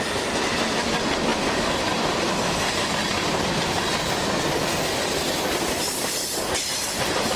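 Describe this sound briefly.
Freight cars of a mixed freight train (covered hoppers, tank cars and boxcars) rolling past at speed close by.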